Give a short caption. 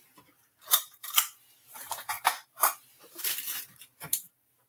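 Dishes, pots and cutlery clinking and knocking in irregular bursts as they are handled on a kitchen counter, with a few heavier knocks among them.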